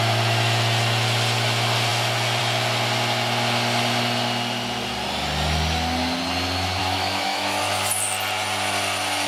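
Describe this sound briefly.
Flexible-shaft rotary tool (Dremel-type) running steadily with a diamond burr grinding wet Welsh slate: a motor whine with a gritty grinding hiss. Its pitch dips and recovers a few times as the burr is worked against the stone.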